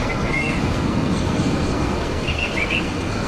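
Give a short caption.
Steady low rumble of a FedEx Boeing 767 freighter's jet engines as it passes overhead on approach, swelling and easing slowly. Small birds chirp now and then over it.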